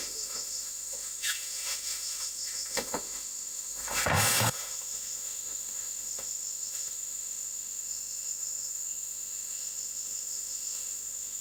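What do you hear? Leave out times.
Insects chirping steadily.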